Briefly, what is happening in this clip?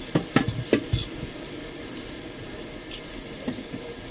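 Water running from a kitchen tap into a stainless steel sink as a wok is rinsed under it, with occasional knocks of the pan against the sink.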